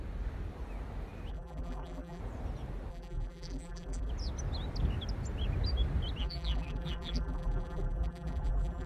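A steady low rumble, with a small bird chirping a quick run of short high notes in the middle.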